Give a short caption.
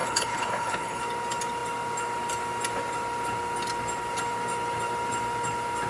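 A workshop machine running with a steady whine.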